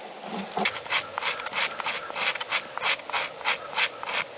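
Knife blade shaving thin curls off a piece of pale wood for tinder: quiet, quick scraping strokes, about three a second, starting about a second in.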